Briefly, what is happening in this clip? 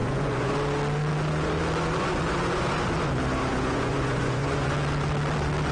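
Turbocharged 2.0-litre fuel-injected engine of a Lada VFTS rally car running hard at speed, heard loud from inside the stripped, caged cabin.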